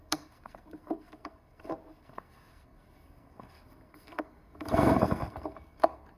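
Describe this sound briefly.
Husqvarna 130BT backpack blower's two-stroke engine being pull-started.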